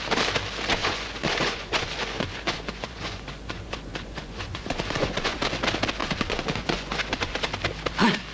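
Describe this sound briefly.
Dry leaves crackling and crunching underfoot in a dense, irregular patter of sharp clicks.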